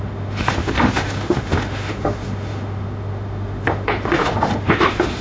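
Folded glossy paper leaflet being unfolded by gloved hands: crisp rustling and crackling of the paper in two spells, about half a second in and again about three and a half seconds in, over a steady low hum.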